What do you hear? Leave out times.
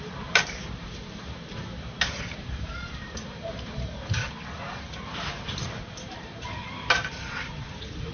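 Utensils clinking and scraping against a metal pan as pancit noodles are tossed and mixed, in irregular sharp clicks over a steady low rumble.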